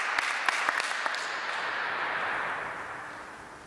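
A few faint clicks of a table tennis ball in the first second and a half, over the hiss of a reverberant gym that fades away toward the end.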